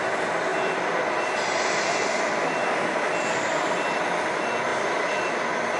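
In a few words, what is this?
reversing beeper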